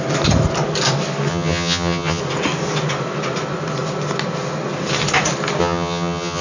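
Steady low machine hum at a cash machine (ATM), with scattered light clicks and the handling of a paper receipt slip; a couple of sharper clicks stand out about half a second in and again about five seconds in.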